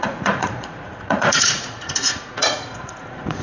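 Sharp plastic clicks and snaps from an LS moulded-case circuit breaker (MCCB) being handled at its front cover and operating handle. The loudest is a cluster just under one and a half seconds in, with another about two and a half seconds in.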